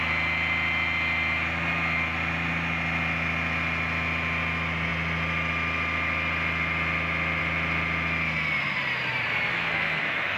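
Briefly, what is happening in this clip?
Boom truck's Caterpillar diesel engine running steadily while the hydraulic crane boom is raised.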